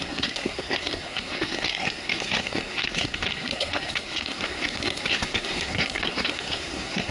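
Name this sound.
footsteps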